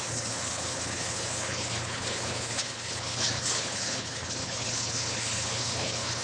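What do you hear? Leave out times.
Demolition excavators at work: diesel engines running steadily under load, with scattered crunching and cracking as their hydraulic crushers break up reinforced concrete.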